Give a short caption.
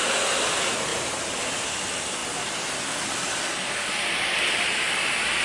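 Twin-engine jet airliner on final approach.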